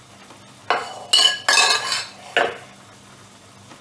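Metal serving spoon clinking against the cookware as glazed carrots are dished up: about four sharp, ringing clinks between one and three seconds in.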